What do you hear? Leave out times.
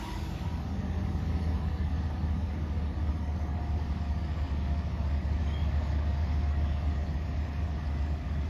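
Diesel freight locomotive engine running steadily.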